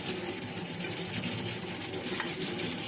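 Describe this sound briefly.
Steady hiss like running water.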